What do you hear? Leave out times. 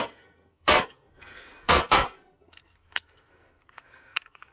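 Sig Sauer P365 9mm pistol firing a course of fire, about seventeen shots.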